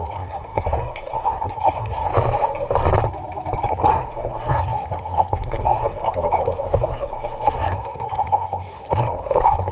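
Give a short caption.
Electric-powered Allis-Chalmers Model G tractor running steadily with a basket weeder working the soil, with frequent clicks and rattles throughout.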